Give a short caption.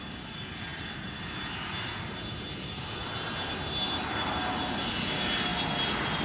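Bombardier CRJ-1000 regional jet's rear-mounted turbofans spooling up to takeoff power.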